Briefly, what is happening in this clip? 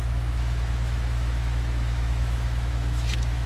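A steady low hum throughout.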